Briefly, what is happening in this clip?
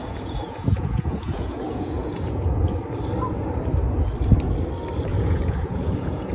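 Outdoor lakeside ambience: wind rumbling on the microphone over lake water lapping against rocks.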